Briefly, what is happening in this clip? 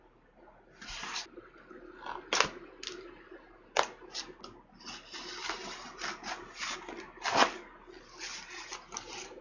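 A package being opened and unpacked by hand: scissors cutting, paper and cardboard rustling and tearing, with scattered sharp clicks and knocks.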